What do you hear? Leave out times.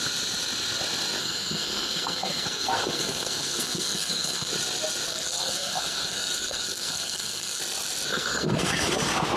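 Handheld laser gun of a Jasic LS-15000F fiber laser welder in rust-removal mode, cleaning rust off a steel bar.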